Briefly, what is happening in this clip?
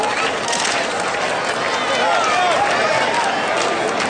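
Baseball crowd in the stands: a steady murmur of many overlapping voices, with scattered shouts rising above it.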